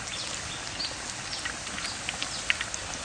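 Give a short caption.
Battered chicken pieces deep-frying in hot oil in a wok: a steady sizzle with scattered, irregular crackling pops.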